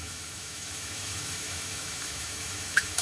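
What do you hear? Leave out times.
Eggs cracked against a frying pan and dropped into hot oil with onions.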